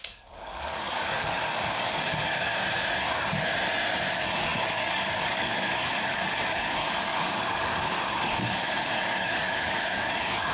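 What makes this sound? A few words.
heat gun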